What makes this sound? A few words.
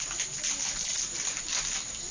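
plastic packaging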